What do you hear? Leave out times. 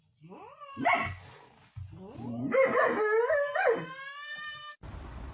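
An animal calling.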